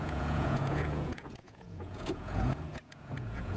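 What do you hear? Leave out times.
Trail groomer's engine working under load, revving up and down as its front plow pushes a fallen tree off the trail.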